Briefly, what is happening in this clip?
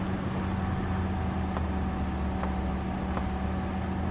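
A vehicle engine running at a steady idle: an even low rumble with a constant hum, and a few faint ticks.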